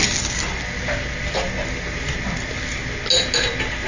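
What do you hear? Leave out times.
Light, scattered clinks of dishes, pot and cutlery being handled at a kitchen counter.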